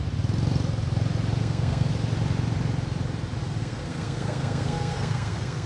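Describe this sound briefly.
Motor scooter engine idling.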